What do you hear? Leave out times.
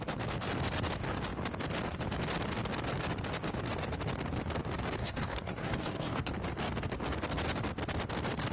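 Speedboat running at speed: a steady rush of engine noise and churning water, with wind buffeting the microphone.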